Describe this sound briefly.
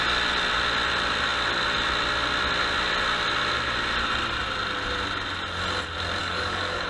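Go-kart engine heard from on board, its pitch rising and falling several times as the throttle is opened and closed, over a steady hiss.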